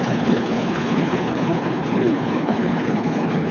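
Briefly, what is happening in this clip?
A slow procession of police cars passing at low speed: a steady hum of engines and tyre noise on the road, with faint voices of people standing by.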